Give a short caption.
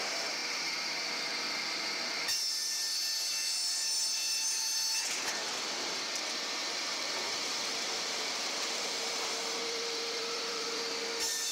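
Multi-blade circular rip saw running and ripping boards, a loud steady machine noise with a sustained whine.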